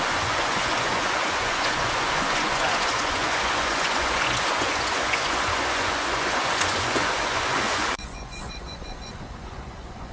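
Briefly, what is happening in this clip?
Shallow, fast river rushing over a stony riffle, a steady hiss of running water.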